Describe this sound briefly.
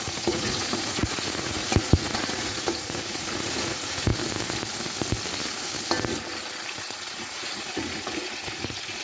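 Chopped shallots and garlic sizzling in hot oil in an aluminium wok, stirred with a metal spatula that scrapes and knocks against the pan.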